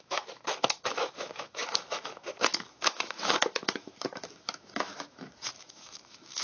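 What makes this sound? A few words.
plastic packaging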